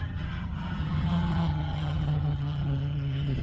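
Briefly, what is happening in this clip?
Formula Renault 2.0 single-seater's four-cylinder racing engine at speed on track.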